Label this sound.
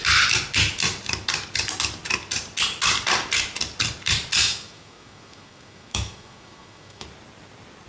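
tapping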